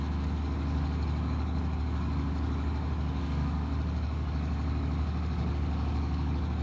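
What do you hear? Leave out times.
Case 2470 tractor's diesel engine running.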